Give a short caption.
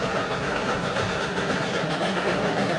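Steam whistle of Western Maryland 734, a 1916 Baldwin 2-8-0 steam locomotive, sounding a chord in two long blasts with a short break between them.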